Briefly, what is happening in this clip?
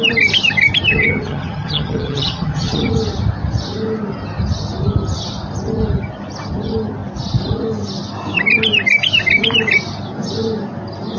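Tame caller bulbuls, kept in a cage as decoys, singing: a steady string of short high chirps, broken a few times by louder bursts of warbling trills.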